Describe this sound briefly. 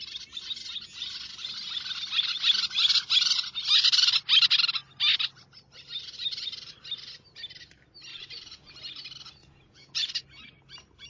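Little terns calling in bouts of rapid, short calls.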